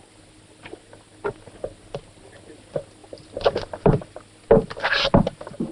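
Scattered footsteps and light knocks, faint at first, with a run of louder, sharper steps and scuffs from about three to five seconds in, over a faint steady low hum.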